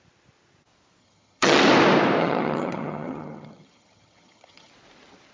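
A single rifle shot about a second in, very loud and sudden, its report echoing through the woods and fading out over about two seconds.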